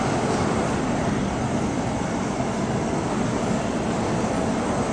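First-generation MTR M-Train running through an underground station without stopping: a steady, even running noise of the train on the track.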